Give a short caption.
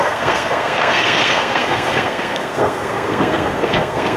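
The four GEnx turbofan engines of a Boeing 747-8F freighter at low approach power as it passes overhead and flares to land: a broad jet roar, quiet for so large an aircraft.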